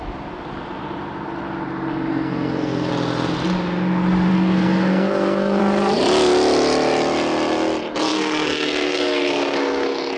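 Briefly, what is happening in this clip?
V8 car with a full aftermarket performance exhaust driving by under throttle.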